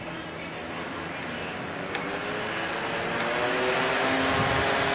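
Small electric fan motor of a portable mist air cooler spinning up: its hum rises in pitch after a click a little under two seconds in, then levels off at a higher speed and gets louder. A steady, pulsing high-pitched whine runs throughout.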